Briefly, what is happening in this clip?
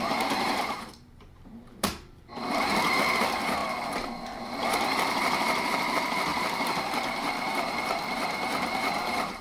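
Electric sewing machine stitching a seam through heavy cushion boxing fabric in starts and stops.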